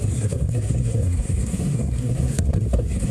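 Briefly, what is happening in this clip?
Steady low rumble of wind and road noise from riding along a city street, with no distinct events standing out.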